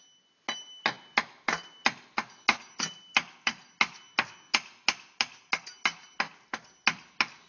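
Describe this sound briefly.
Hatchet hewing down a wooden bow stave.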